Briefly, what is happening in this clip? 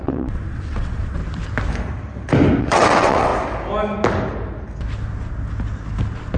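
Cricket balls being played in an indoor net: sharp, hard knocks of ball on pitch and bat, each with an echoing tail from the large hall.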